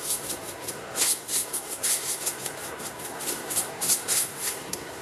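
Wooden spoon stirring and folding thick mashed potatoes in a stainless steel pot: an uneven run of rubbing, scraping strokes, about three a second, that eases off near the end.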